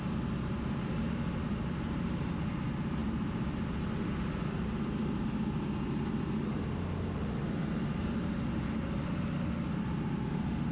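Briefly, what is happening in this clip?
John Deere 3350 tractor's diesel engine running steadily under load, heard from inside the cab, together with the Zmaj 222 trailed corn picker working the corn rows.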